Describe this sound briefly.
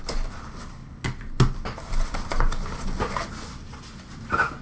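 Plastic wrapping and packaging being handled as a hockey card box is opened by hand: irregular crinkling and rustling, with sharp clicks and taps as cards in clear plastic holders are taken out and stacked.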